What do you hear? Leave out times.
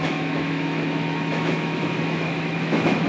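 JR Kyushu 103 series (1500 subseries) electric train running, heard inside the motor car KuMoHa 103-1512.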